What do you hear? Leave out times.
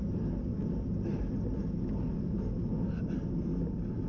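Steady wind buffeting and road rumble on the microphone of a bicycle-mounted camera as a road bike rides along.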